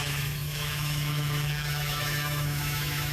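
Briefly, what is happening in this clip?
Goosky S2 RC helicopter with resin 3D-printed main blades flying.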